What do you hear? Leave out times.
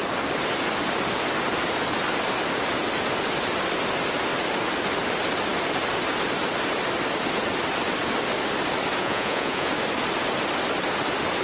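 Steady, even rushing noise with no change in level and no separate events.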